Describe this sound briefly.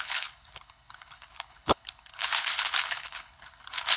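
Plastic 3x3 Rubik's Cube being turned fast.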